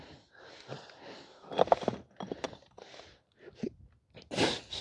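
Boots and gear scuffing and crunching on rough rock and grit during a roped descent, with scattered small knocks and clicks. There is a brief louder cluster about two seconds in and a louder rushing scrape near the end.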